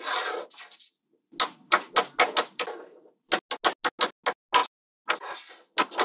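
Small magnetic balls clicking as they snap together, in three quick runs of sharp clicks, with a soft rattle of the balls being handled near the start and between the runs.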